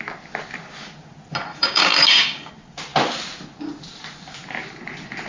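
Steel engine bolts and small metal parts clinking and clattering as they are handled on a tool cart: scattered light clinks, with a louder clatter about one and a half seconds in and another a second later.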